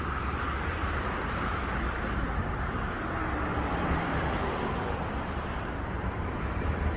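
Road traffic on a city street: motor vehicles passing in a steady rumble of engines and tyres.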